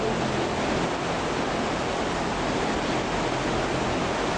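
Loud, steady rushing noise with a faint low hum under it: the background din inside a freestall dairy barn.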